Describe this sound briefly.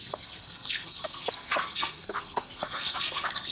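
A hen clucking while she and her chicks peck grain from a feeder tray, a rapid, irregular tapping of beaks.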